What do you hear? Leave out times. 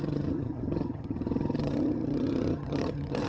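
2005 Yamaha TT-R230's single-cylinder four-stroke engine running through an exhaust with the baffle removed, its revs rising and falling as the bike is ridden along a trail, with sharp knocks now and then.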